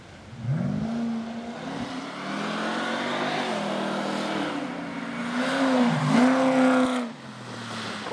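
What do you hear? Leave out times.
Holden Commodore ute with an automatic gearbox driven hard up a hillclimb course. Its engine note repeatedly climbs in pitch and drops back, and grows louder and fainter as the car comes closer and moves away.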